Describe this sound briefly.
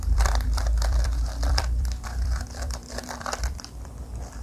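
3x3 plastic speed cube being turned quickly in the hands to scramble it: a faint, continuous run of light clicks and clacks as the layers turn and snap into place.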